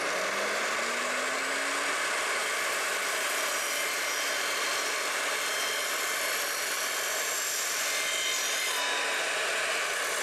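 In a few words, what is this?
mitre saw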